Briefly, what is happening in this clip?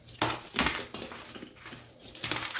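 Blocks of gym chalk, plain and dyed, crushed and crumbled between the hands.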